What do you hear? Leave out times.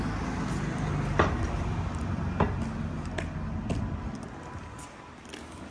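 Street traffic.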